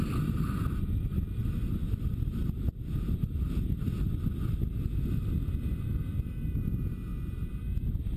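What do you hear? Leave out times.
Wind rushing over the camera microphone in paraglider flight: a steady, loud, low rumble of airflow.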